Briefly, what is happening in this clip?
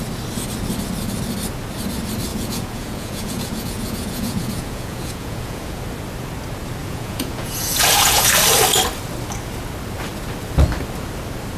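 Steel blade of a small curved Japanese knife (namazori kogatana) stroked back and forth on a wet Okahana aoto natural whetstone, a faint steady scraping rub of medium sharpening.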